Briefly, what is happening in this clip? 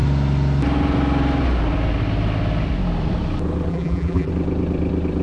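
Engine of a side-by-side UTV running steadily while it drives along the sand, with the rush of the ride behind it. Its pitch jumps abruptly a couple of times as the speed changes.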